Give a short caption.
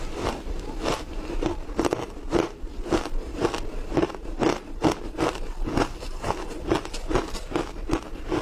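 Shaved ice being chewed close to a clip-on microphone.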